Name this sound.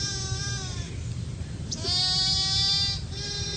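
lamb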